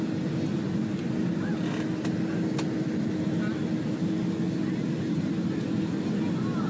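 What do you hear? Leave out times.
Passenger aircraft cabin noise on the approach before landing: a steady, even drone from the engines and airflow with a constant low hum running through it.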